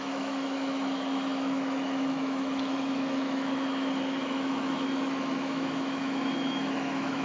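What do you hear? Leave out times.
Ecovacs Deebot T9+ robot vacuum running on carpet with a steady suction hum, its suction raised for carpet.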